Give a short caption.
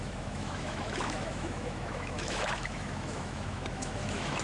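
Small waves lapping against shoreline rocks, with a few brief soft splashes over a steady low background rumble.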